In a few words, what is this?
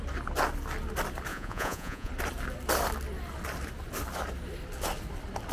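footsteps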